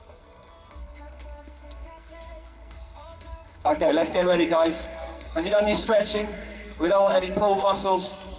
Mascot race ... part of a ProAm T20 Cricket final ... some small family involvement ... open lavalier mics clipped to base ball cap ...
20 August 2017, 17:30